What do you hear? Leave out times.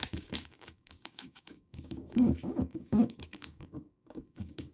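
Colored origami paper being folded, pressed flat and unfolded by hand: crisp rustling and crinkling that comes and goes irregularly, with short pauses. The sheet is being creased along its horizontal, vertical and diagonal lines.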